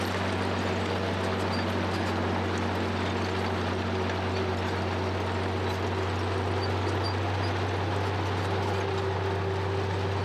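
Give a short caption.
Komatsu D85E crawler bulldozer's diesel engine running steadily under load while the blade pushes crushed stone, a constant low drone.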